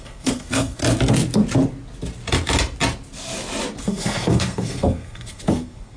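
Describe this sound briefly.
X-Acto craft knife cutting stretched canvas along a wooden stretcher frame: irregular short scraping cuts and knocks that come in bunches.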